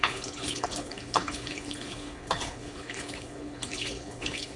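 Wooden spoon stirring penne and sausage through a thick tomato sauce in a frying pan: faint wet squelching with a few soft clicks.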